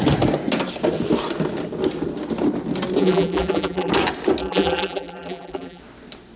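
A Toshiba VCR being picked up and turned over by hand: its plastic case knocks and creaks, and the AV cables and plugs hanging on it tap against it, in a quick run of clicks and clunks. The clatter dies down about four and a half seconds in.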